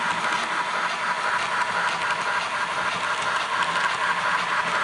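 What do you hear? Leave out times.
Steady train running noise, with a fast rhythmic flutter and a steady whine running through it.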